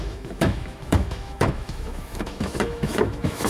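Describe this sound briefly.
Plastic interior trim panel of a 2017 Honda CR-V's cargo area being pressed back on.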